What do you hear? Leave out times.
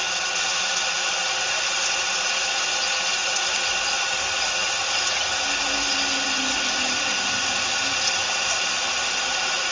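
Steady hiss with a constant hum of several steady tones, like a running machine.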